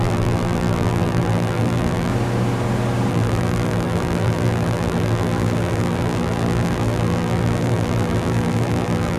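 Steady hum of running shop machinery, with a constant low drone and an even whir that does not change.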